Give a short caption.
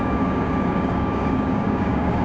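Meitetsu 3100 series electric train running at speed, heard from inside the car: a steady rumble of wheels on rail with motor and inverter tones that drift slowly in pitch.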